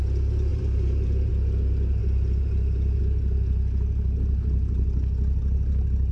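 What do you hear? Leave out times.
1981 Jeep CJ7's engine running with a steady low rumble.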